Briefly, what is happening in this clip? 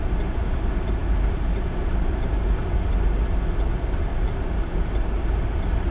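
Inside a stationary car's cabin: the engine idles with a steady low rumble while the turn indicator ticks evenly.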